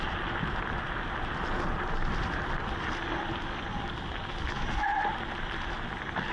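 Mountain bike rolling fast downhill over a gravel road: steady tyre noise and rattling over the stones, with small knocks. A short high tone sounds about four and a half seconds in.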